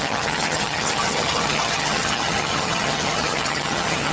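A salted-fish and spinach stew boiling hard in a frying pan, a steady bubbling and popping of the sauce.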